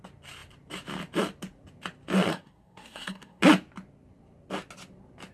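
Small hand saw cutting into the dry, hollow shell of an apple gourd in short, uneven strokes, about six of them, the loudest about three and a half seconds in.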